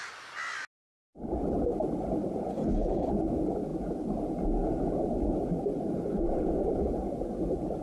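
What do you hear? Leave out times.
Muffled rushing and gurgling of aquarium water, with everything above a low, dull band cut away and frequent low bumps.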